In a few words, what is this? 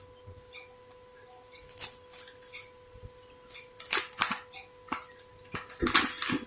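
cookie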